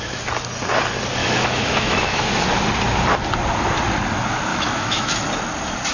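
An SUV towing a travel trailer drives past and away down the mountain road, its engine hum and tyre noise swelling to a peak about halfway through and then fading. It is rolling downhill on its brakes, which the onlooker takes for the driver not having it in a low gear.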